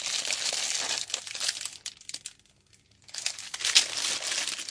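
Gift wrapping crinkling and rustling as hands pull it off a present. It pauses briefly about two seconds in, then starts again with a sharp crackle.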